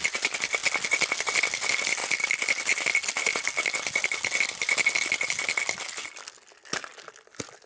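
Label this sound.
cocktail shaker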